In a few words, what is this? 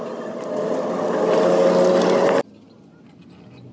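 vehicle engine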